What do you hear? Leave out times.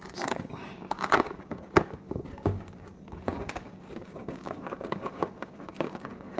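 Kitchen countertop handling sounds: scattered clicks and knocks.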